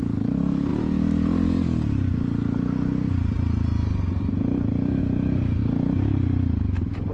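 Motorcycle engine running loud and close while the bike is ridden over a dirt track, its note rising and falling with the throttle and easing briefly about six and a half seconds in.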